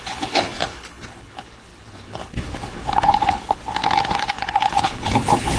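A clear plastic cup with epoxy resin in it, handled with a gloved hand: faint clicks and creaks of the plastic, with a thin squeaky rubbing that grows denser from about two and a half seconds in.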